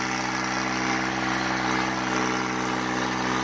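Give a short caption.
New Holland 3630 tractor's three-cylinder diesel engine running steadily under load while pulling a disc harrow. Its engine speed shifts slightly a few times.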